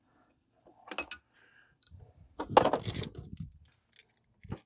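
Metallic clinks and clatter of jumper-cable clamps and hand tools being handled at a battery's terminals, in short scattered bursts with the loudest cluster about halfway through.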